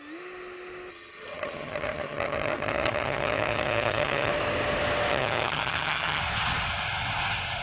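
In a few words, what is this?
ducted fan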